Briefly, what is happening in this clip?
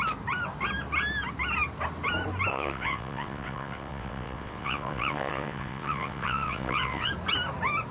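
Young puppies whimpering and yipping: a run of many short, high-pitched cries that rise and fall, overlapping one after another.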